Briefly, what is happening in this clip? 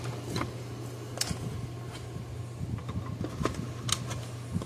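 Scattered clicks and taps of hands handling a large capacitor and its wires inside a plastic fence-charger case.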